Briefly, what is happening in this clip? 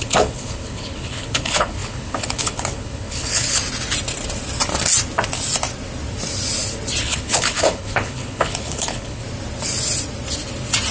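Pages of a large hardcover picture book being turned and handled: paper swishes, rustles and light taps and clicks, scattered irregularly.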